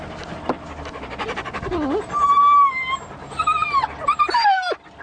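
Afghan hound puppies whimpering: a short run of quick panting, then a held high whine about two seconds in, followed by several falling whines near the end.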